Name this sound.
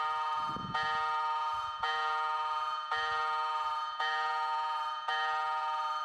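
crossing bell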